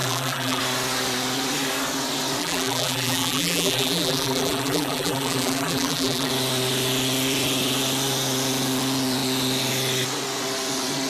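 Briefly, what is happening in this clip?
G4 plastering machine running steadily while wet mortar is sprayed onto the wall through its air-fed spray gun: a continuous machine drone under the hiss of compressed air.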